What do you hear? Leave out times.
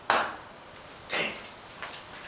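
A few sharp knocks and taps.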